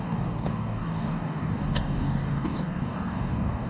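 Steady low rumble of road traffic, with a few light clicks over it.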